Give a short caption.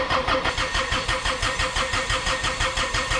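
Electric starter cranking a Kubota D902 three-cylinder diesel in three bursts with short pauses, the pulses of the compression strokes coming evenly without the engine firing. The injection lines are off, so the pump only spurts fuel out of its delivery valves as the engine turns over.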